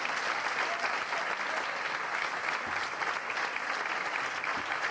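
Audience and on-stage choir applauding: dense, steady clapping.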